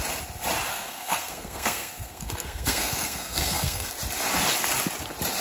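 Rake dragged through a heap of dried bean pods on concrete, in repeated rustling, scraping strokes about once a second, with light knocks from the pods and the rake.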